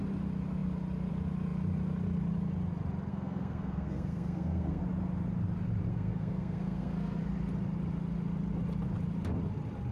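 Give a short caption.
Small motorcycle engine running at a low, steady speed while being ridden, a continuous low hum that holds one pitch.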